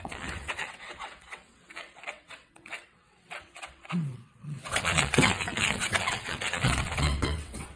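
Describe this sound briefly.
Rubber eggplant squeaky toy squeaking in repeated short bursts as a miniature dachshund bites and chews it, with quieter gaps between the bouts.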